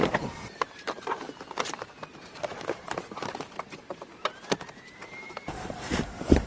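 Molded rubber floor liner being pushed and worked into place on a pickup's rear cab floor: scattered scrapes and knocks, with one loud thump about six and a half seconds in.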